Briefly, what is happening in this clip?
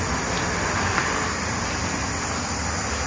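A steady rushing noise with no distinct sounds standing out of it.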